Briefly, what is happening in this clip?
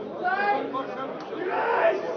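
Several people talking over one another.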